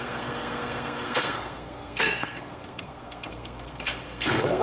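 Mori Seiki MS-850 engine lathe running steadily, then shut off: two clunks from its controls as the feed direction is switched, the second the loudest with a short metallic ring, and a few lighter clicks. Near the end the lathe starts up again with a rising whine that settles into a steady hum.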